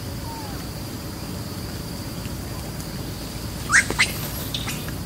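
A few quick, high bird chirps sweeping up in pitch about three and a half seconds in, the loudest sounds here, over a steady high-pitched insect drone.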